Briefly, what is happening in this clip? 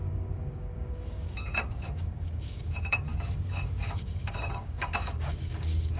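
A gloved hand rubbing and scraping inside a semi-truck wheel hub's metal bore.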